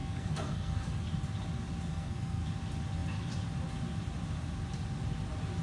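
Steady low mechanical rumble of kitchen machinery with a faint constant hum. There is a light click about half a second in and a brief clatter near the end.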